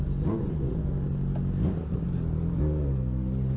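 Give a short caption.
Road bicycle riding at speed: a steady noise from air rushing over the handlebar-mounted camera.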